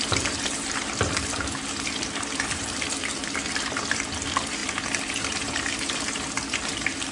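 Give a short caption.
Pieces of floured anchova (bluefish) deep-frying in a pan of hot oil.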